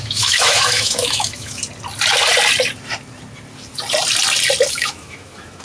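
A wet hank of thread being plunged and squeezed by hand in a basin of dark mangrove dye water, splashing and sloshing in three rounds, then quiet near the end.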